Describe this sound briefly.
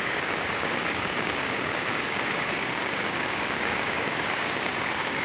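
Heavy rain and muddy floodwater rushing across a road, a steady, even rush of water noise.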